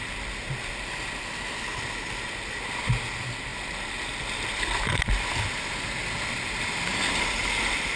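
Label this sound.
whitewater rapids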